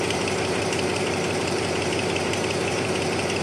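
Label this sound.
diesel locomotive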